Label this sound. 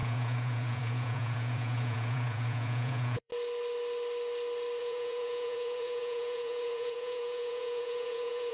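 lathe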